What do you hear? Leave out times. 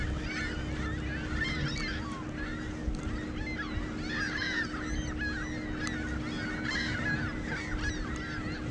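A large flock of birds calling continuously, many short overlapping calls at once, over a faint steady hum.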